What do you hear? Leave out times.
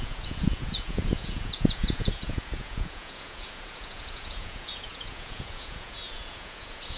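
Dawn chorus of songbirds: many short, high, repeated trilling phrases overlapping throughout. Several bursts of low rumble on the microphone come and go and are the loudest thing at times.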